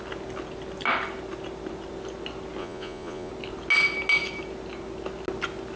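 A fork or other cutlery clinking against a plate: a softer clink about half a second in, then two sharp ringing clinks close together about three and a half seconds in. Faint chewing between them.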